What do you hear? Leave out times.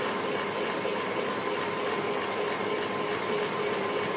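Electric fan running steadily: an even rush of air noise with a faint steady hum under it.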